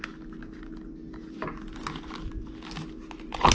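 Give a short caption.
A Buck 110 folding knife handled in a tooled leather sheath: leather rubbing and scuffing in many short strokes as the knife slides in and out.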